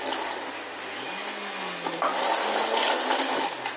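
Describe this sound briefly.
Kitchen tap water running into the sink in spells while a cloth is rinsed and wrung out, with a few light knocks and the rubbing of hands wiping the sink.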